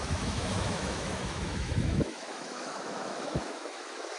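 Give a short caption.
Small surf washing onto a sandy shore.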